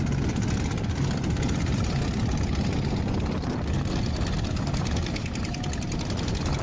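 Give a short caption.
A boat engine running steadily at an even, unchanging speed.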